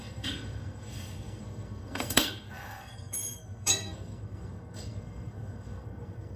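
Steady low hum of cold-room refrigeration equipment, with two sharp clicks about two and three and a half seconds in, the second with a few brief high tones. A louder rushing hiss starts just before the end.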